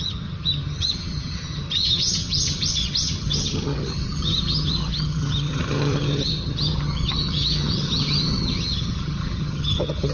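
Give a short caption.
Small birds chirping and singing throughout, over a steady low rumble, with a few sharp knocks.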